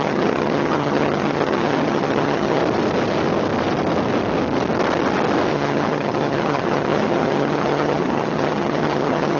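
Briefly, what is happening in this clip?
Steady rush of wind over the microphone of a sunglasses camera on a fast downhill bicycle ride.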